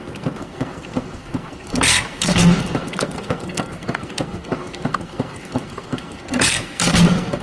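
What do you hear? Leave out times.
Moody (Jacobson-built) sideshaft hit-and-miss gas engine running through its new muffler.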